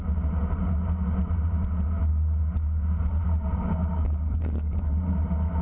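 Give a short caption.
Steady wind buffeting and road rumble on a bicycle-mounted camera at racing speed: a loud, deep, unbroken rumble with a constant hum above it.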